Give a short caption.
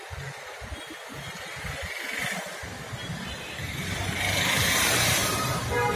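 Street traffic: vehicle engines running.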